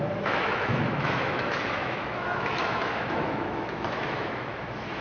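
Ice hockey in play in an echoing rink: a steady scraping hiss of skates on the ice, with a few sharp knocks of stick and puck and a thud.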